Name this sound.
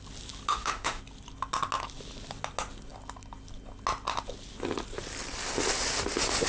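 chalk bites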